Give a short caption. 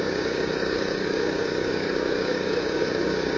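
A steady engine-like drone holding a constant level, with a fixed hum.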